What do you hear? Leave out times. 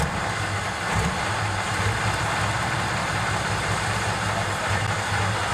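Diesel engine of a heavy tracked dozer vehicle running as the machine drives and works over earth.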